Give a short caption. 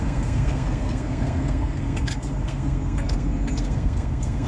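Steady road and engine noise inside a moving car, with a few light clinks as the lid of a stainless steel Stanley vacuum bottle is handled.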